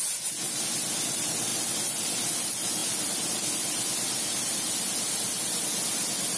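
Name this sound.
water spray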